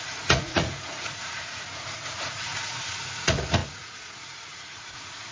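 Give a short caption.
Pineapple chunks sizzling steadily in butter and sugar in a frying pan over high heat. The pieces are being stirred, with several sharp knocks against the pan.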